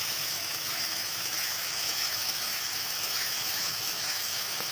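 Chopped onion and garlic sizzling steadily in hot oil in a non-stick kadai as they are stirred with a spatula.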